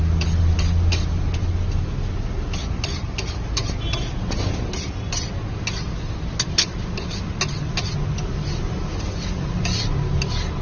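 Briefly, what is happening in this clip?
A flat metal spatula scraping and clacking against a large steel griddle as thick ragda is stirred and mixed, in quick irregular clicks, with food sizzling.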